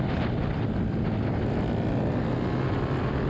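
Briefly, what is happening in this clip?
A pack of small single-cylinder four-stroke minibike engines, the rider's own Ohvale 110 among them, idling and blipping on the starting grid.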